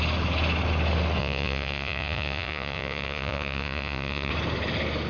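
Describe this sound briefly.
Sikorsky UH-60 Black Hawk helicopter flying past, its rotors and turbine engines giving a steady drone that slowly fades as it moves away.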